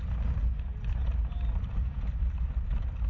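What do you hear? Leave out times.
Vehicle driving slowly over a rocky off-road trail, heard from inside the cab: a steady low engine and road rumble with frequent knocks and rattles as it jolts over the stones.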